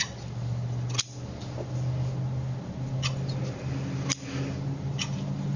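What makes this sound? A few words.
scissors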